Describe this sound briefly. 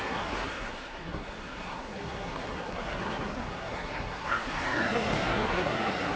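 Sea waves breaking and washing over a stony shore.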